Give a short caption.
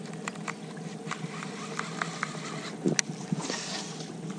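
A bass boat's electric trolling motor humming steadily, with scattered sharp clicks and knocks from the boat and tackle.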